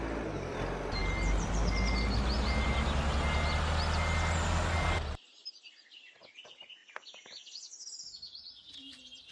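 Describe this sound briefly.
Large truck engine running, its pitch rising as it revs, cutting off abruptly.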